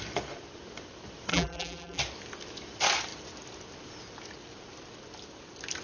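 A ladle knocking a few times against a crock pot while soup is stirred and ladled out, with a short splash of soup poured into a bowl a little after two and a half seconds in.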